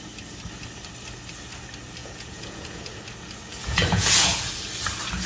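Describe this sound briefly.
Marinated chicken pieces cooking in melted butter in a pan with a faint steady sizzle.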